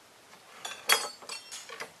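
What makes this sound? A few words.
clicks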